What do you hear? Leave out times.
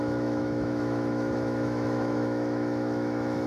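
A boat's motor running steadily at one even pitch.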